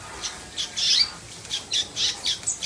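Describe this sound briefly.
Domestic canary singing continuously in long runs of rapid, high-pitched trilled notes.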